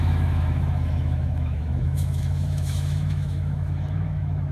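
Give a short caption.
SUV engine revving hard under load as it climbs a sandy hill.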